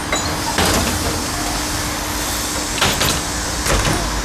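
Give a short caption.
Motor vehicle noise.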